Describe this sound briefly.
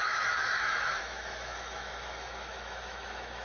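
Simulated steam hiss from a QSI Titan-U DCC sound decoder, played through the small speakers of a brass model C53 steam locomotive as it moves slowly along the track.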